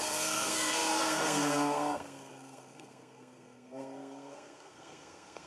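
BMW E36 3 Series rally car passing at speed on gravel, its engine revving hard with a hiss of spraying stones. The sound drops suddenly about one and a half seconds in and the engine pitch falls as it goes by. About three and a half seconds in, a second rally car's engine, an old Volvo 240, comes in abruptly.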